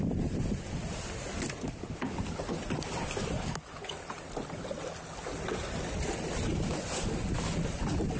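Wind buffeting the microphone and water lapping against a small wooden boat, with a few sharp clicks scattered through.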